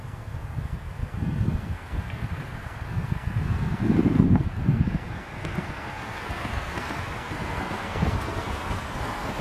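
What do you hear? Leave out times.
Wind buffeting the microphone in irregular gusts.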